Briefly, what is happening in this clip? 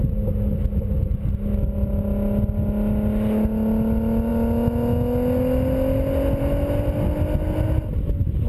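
2004 VW R32's 3.2-litre VR6 heard through a BlueFlame non-resonated cat-back exhaust while driving.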